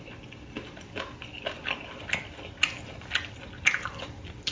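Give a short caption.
A person chewing and biting food close to the microphone, with many small wet mouth clicks.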